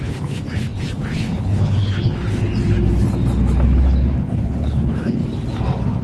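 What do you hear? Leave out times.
Gloved hand rubbing plastic-restorer paste into the dry, faded plastic panels of a Honda Biz scooter: a soft, irregular scuffing.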